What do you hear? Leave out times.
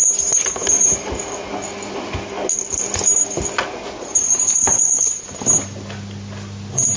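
A small bell jingling in four short bursts, with clicks and light patter of a cat's paws batting a string wand toy across a wooden floor.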